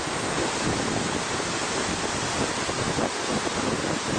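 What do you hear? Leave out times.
Silty glacial meltwater torrent rushing and churning over rocks just below the Oberaar Glacier's snout, at the source of the Aare: a steady, loud rush of water that does not let up.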